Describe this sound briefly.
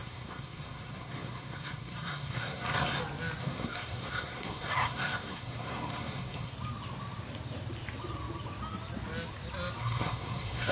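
Steady high insect chirring.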